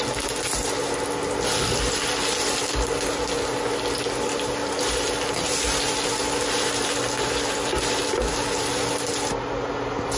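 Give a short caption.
Shredded cabbage and ham batter sizzling as it fries in oil in a hot frying pan.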